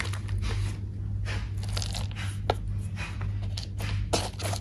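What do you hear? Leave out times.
Dry sphagnum moss crackling and plastic and paper packaging crinkling as a hand pulls moss from its bag and presses it into a thin plastic orchid pot.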